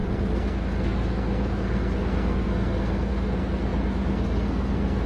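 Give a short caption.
Diesel engine of the small Kö 5049 shunting locomotive running steadily while the loco rolls slowly along the track. It is heard close up from the locomotive's body as a loud, even low drone with a steady hum.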